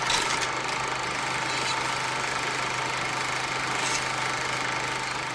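A steady, loud machine-like noise with a low hum and a few brief clicks in it.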